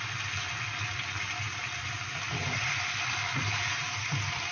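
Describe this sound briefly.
Stingray pieces in green chilli paste sizzling steadily in a hot wok as a wooden spatula stirs them. A handful of sharp taps and scrapes of the spatula against the pan stand out.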